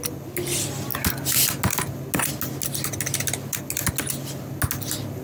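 Computer keyboard keys clicking as a word is typed slowly, a few keystrokes a second with uneven gaps.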